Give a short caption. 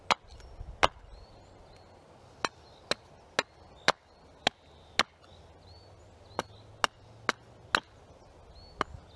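Small carving axe (a Robin Wood axe) hewing a green-wood spoon blank stood upright on a stump.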